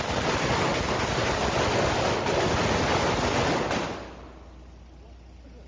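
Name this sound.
firecrackers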